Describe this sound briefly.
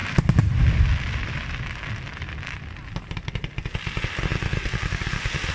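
Fireworks display.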